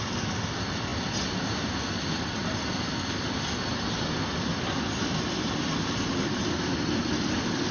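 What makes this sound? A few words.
freight train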